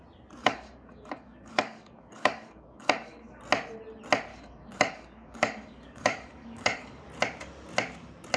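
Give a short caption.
A kitchen knife slicing bitter melon thin on a wooden cutting board.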